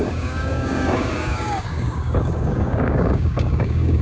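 Ski-Doo snowmobile engine revving up and down as the sled ploughs through deep powder drifts, with a steady wind rumble on the microphone.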